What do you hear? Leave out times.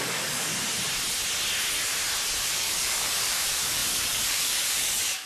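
Steam locomotive venting steam.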